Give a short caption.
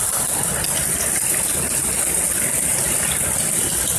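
Heavy thunderstorm downpour: steady rain pouring, with water gushing and running off on the flooded street, and scattered sharp ticks of drops striking close by.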